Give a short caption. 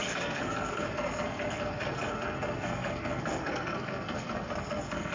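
The engine of a borewell pipe-lifting rig running steadily at idle.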